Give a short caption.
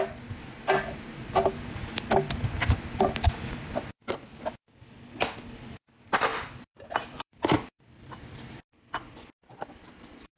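Sharp plastic clicks and taps from a clear airtight food canister with a push-button pop-up lid as it is opened, filled with cucumber slices and pressed shut.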